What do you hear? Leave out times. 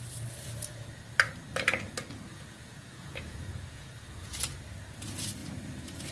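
Small kitchen knife clicking and scraping as papery skins are peeled off a bulb by hand, with trimmings dropping into an aluminium pot: irregular light clicks and rustles with a few sharper ticks, over a low hum.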